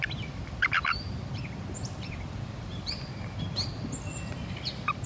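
Toad held in the hand calling: two short chirps within the first second. It is taken for a male calling for females. Faint high bird chirps follow.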